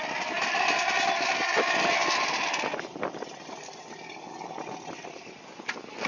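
African elephant calling: a long trumpet-like call with several steady tones that fades out about three seconds in, followed by quieter noise with a few clicks and a rush of noise building near the end.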